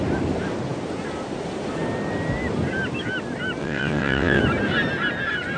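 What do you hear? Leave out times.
Ocean surf washing in slow swells.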